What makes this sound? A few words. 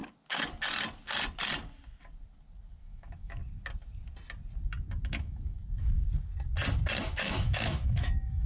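cordless drill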